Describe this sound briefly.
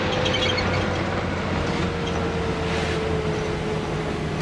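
Bus engine running on the road, heard from inside the bus, its pitch slowly falling.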